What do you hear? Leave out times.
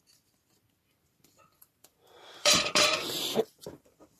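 Wood fire catching in a small metal stove, crackling with sparse sharp pops and clicks.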